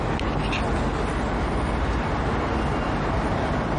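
City street ambience: a steady low hum of traffic, with a couple of light clicks about half a second in.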